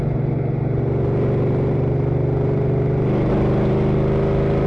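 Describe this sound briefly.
Loud race car engine heard from inside the car at sustained high revs around an oval, its pitch sagging and climbing gently a few times through the turns, over wind and road noise.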